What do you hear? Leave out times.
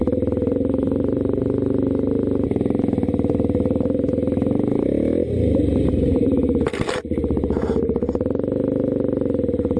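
Single-cylinder four-stroke dirt bike engine running under way on a rough trail.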